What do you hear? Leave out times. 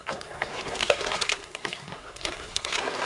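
A dead pine being pushed over.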